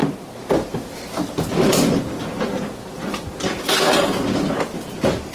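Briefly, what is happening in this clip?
Kitchen handling noises.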